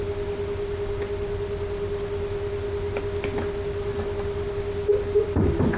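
Steady electrical hum, one even tone with a fainter higher one above it, with a few soft clicks and then a sharp knock about five and a half seconds in as items are handled at a wooden dresser.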